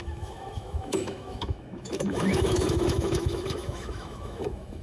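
Pull-cord start attempt on a Honda walk-behind lawn mower's small four-stroke engine: a sharp click a little after one second, then a short whirring crank about two seconds in that dies away without the engine catching.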